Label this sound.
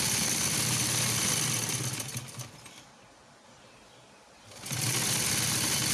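sewing machine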